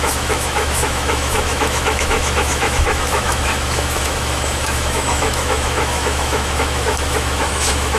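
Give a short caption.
Alaskan Malamute puppies about two and a half weeks old suckling at their mother: a run of small smacking clicks.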